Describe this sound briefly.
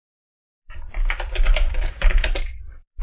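Typing on a computer keyboard.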